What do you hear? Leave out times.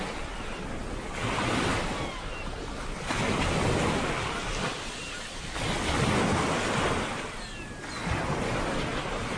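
Ocean waves breaking and washing on a shore.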